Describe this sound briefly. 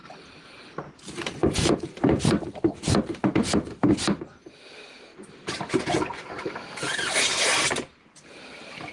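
Hand-operated vacuum oil extractor drawing oily bilge water up its hose into the canister: repeated short pump strokes with longer stretches of liquid slurping through the hose.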